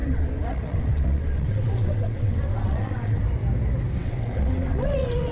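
Scattered, indistinct voices over a steady low rumble.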